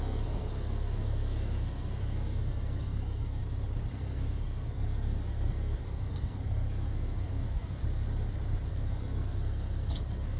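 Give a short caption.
Off-road 4x4 engines running at low revs, a steady low rumble as the vehicles idle and crawl on rock.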